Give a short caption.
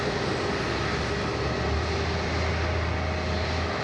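Airbus A330-300's Rolls-Royce Trent 700 turbofan engines running at taxi power as the airliner taxis: a steady engine noise with a low rumble and a faint steady whine.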